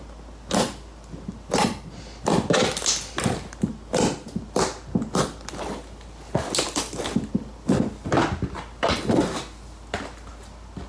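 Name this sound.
slime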